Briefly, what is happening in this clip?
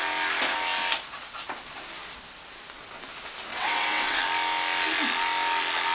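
Cordless electric pet hair clipper buzzing steadily as it clips a dog's coat.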